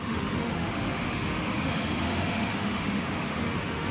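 Steady road traffic noise as cars and vans pass through a junction.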